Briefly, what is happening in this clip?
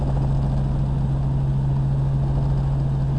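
Helicopter in cruise flight heard from inside the cabin: the engine and rotors make a loud, steady drone with a constant low hum, unchanging throughout.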